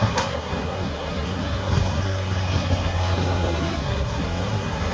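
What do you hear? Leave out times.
Caterpillar 249D compact track loader's diesel engine running steadily at working throttle while it grades dirt, with a few light clanks.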